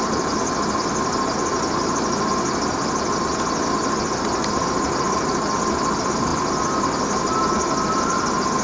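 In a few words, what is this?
insects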